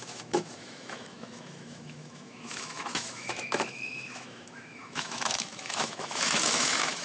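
Stiff sheets being handled and shifted on a stack, rustling and crinkling. The rustle grows loudest in the last couple of seconds, after a single sharp tick about half a second in.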